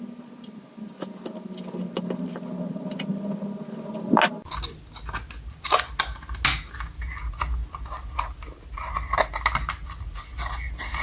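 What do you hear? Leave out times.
Hard plastic clicking, snapping and scraping as the Panasonic RC-70 clock radio's plastic casing is prised apart with a screwdriver and its parts handled.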